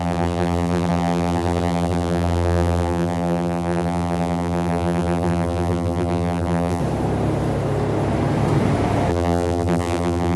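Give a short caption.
Steady low mechanical drone with several held low tones, the hum of a machine running.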